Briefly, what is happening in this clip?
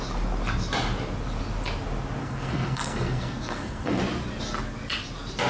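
Close-up eating sounds: chewing with scattered sharp mouth clicks.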